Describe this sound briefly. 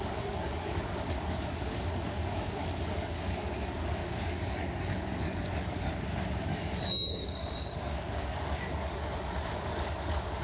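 Freight train covered hopper cars rolling past, a steady rumble and clatter of steel wheels on the rails.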